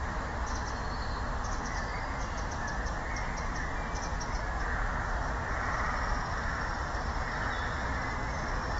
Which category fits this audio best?
Soundscapes > Nature